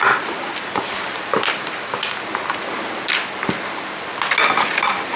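Silicone spatula stirring and folding a thick white foamy slime mixture in a glass bowl: faint squishing with scattered soft clicks and taps of the spatula against the glass. There is a sharper one just after the start and a small cluster near the end.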